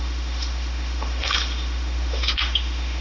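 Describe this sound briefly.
A person chewing a bite of soft cream-filled choux bun, faint, with a few small wet mouth clicks over a steady low hum.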